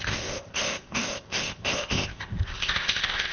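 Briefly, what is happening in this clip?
Aerosol spray paint can hissing in a run of short bursts.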